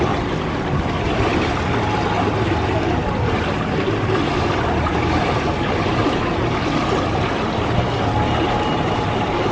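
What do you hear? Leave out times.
Steady pool-side ambience: a continuous wash of running water with a low rumble underneath.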